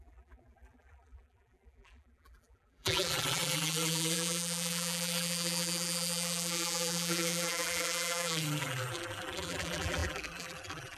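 4.5-inch angle grinder with a cutoff wheel, mounted in a stand, switched on about three seconds in and spinning up at once to a loud, steady high-pitched whine. About nine seconds in it is switched off and the wheel spins down, the pitch falling and the sound fading away.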